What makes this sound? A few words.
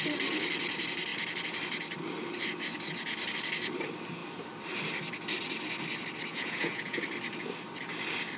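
highlighter marker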